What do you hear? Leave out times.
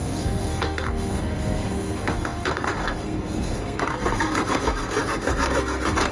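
Metal utensil clinking and scraping against a pan.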